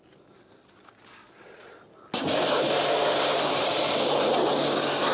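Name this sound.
pressure washer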